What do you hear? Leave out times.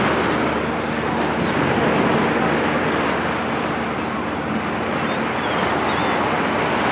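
Ocean surf washing onto a beach, the rush of the breaking waves swelling and easing several times.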